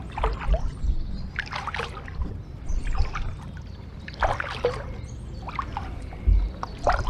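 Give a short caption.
Kayak paddle strokes.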